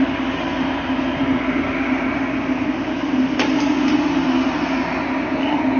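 A power tool's motor running steadily, a constant hum with hiss, with a few light clicks about three and a half to four seconds in.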